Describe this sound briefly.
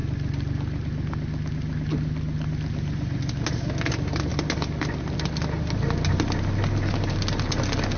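Small diesel farm tractor engine running steadily while hauling a trailer of logs.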